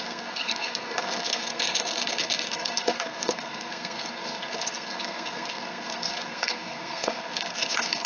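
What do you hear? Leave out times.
Hand ratchet clicking as the long through-studs of a Hitachi starter are unscrewed with a 5/16 socket.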